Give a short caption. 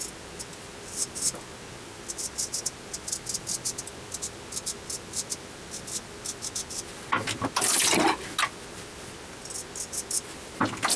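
Dovo 5/8 straight razor scraping through lather and stubble in many short, quick strokes.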